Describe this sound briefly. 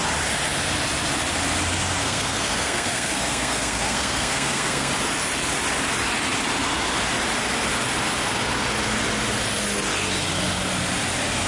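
Steady hiss of rain and of car tyres on a wet road, with engines running low underneath as traffic passes.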